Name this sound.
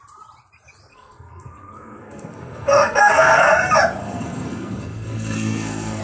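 rooster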